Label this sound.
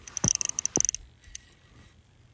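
fishing reel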